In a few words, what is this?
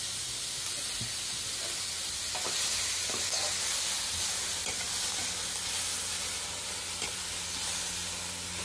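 frying onions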